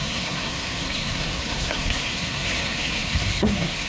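Raw fish pieces sizzling in hot yellow curry paste in a pot on a portable gas camp stove. A spoon clicks and knocks against the pot as they are stirred, the loudest knock a little before the end.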